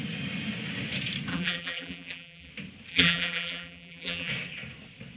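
Rustling and scraping in a barn stall, then one loud bang about two and a half seconds in, with a few more knocks just after.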